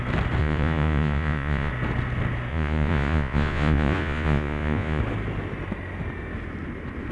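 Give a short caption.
Motorcycle engine running while riding, its note rising and falling with the throttle, under wind buffeting the microphone. There are a few sharp thuds along the way.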